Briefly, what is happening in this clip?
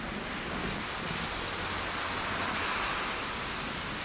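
Heavy rain pouring down onto a street and pavement in a sudden rainstorm, a steady dense hiss.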